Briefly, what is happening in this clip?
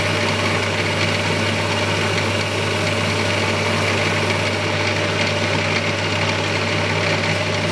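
Small electric motor of a wood lathe running at constant speed, with a steady low hum under an even hiss, as the turned wooden bowl spins on its faceplate during polishing.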